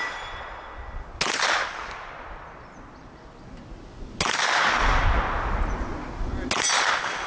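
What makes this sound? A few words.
pistol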